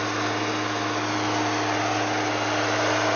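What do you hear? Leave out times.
Komatsu GD505A motor grader's diesel engine running at a steady speed as the grader works a gravel road.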